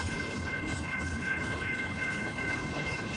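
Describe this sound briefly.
Double-stack container train rolling steadily past a grade crossing: a continuous rumble and clatter of the well cars' wheels over the rail. Over it, a steady high ringing from the crossing signal's bell.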